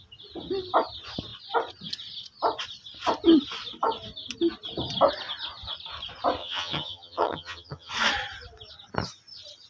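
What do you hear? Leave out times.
Chickens clucking in short, irregular calls over steady high-pitched chirping of small birds.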